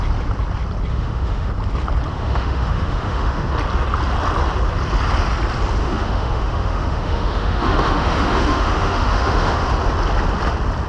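Sea waves washing against a concrete-block breakwater, swelling twice, with wind rumbling on the microphone.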